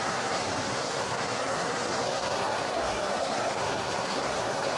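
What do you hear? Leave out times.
Rushing water of a forest stream and waterfall: a steady hiss that grows gradually louder.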